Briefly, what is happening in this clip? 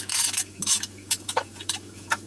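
Irregular light metallic clicks and clinks as a new flat idler pulley and its hardware are handled and set onto a riding-mower deck.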